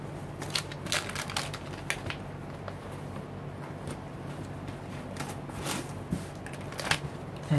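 Scattered faint rustles and light knocks of paper and cloth being handled: sheets of paper lifted and set down and a fabric towel spread out on a wooden tabletop.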